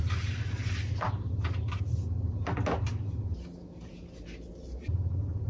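Objects and papers being handled on a desk: a few light knocks and taps, the clearest about a second and a half and two and a half seconds in, over a low hum that drops out for about a second and a half.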